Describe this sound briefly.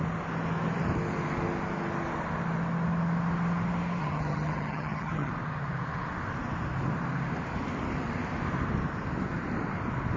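Road traffic.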